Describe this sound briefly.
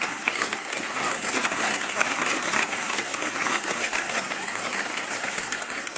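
An audience of schoolchildren clapping.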